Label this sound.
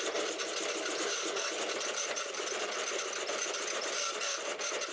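dot-matrix printer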